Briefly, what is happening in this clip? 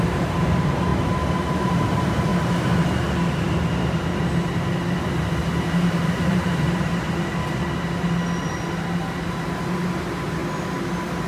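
TTC subway train at a station platform: a steady low hum from its running equipment with a faint high whine, as it comes to a stop and stands.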